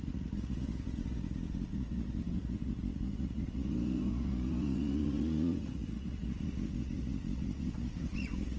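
Motorcycle engine running at low speed. About halfway through the revs dip, then climb for a couple of seconds before dropping back to a steady low rumble.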